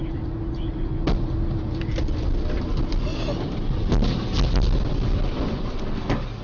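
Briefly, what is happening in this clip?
Road noise inside a car on a highway as a heavy truck crashes just ahead: a series of sharp bangs and crashes.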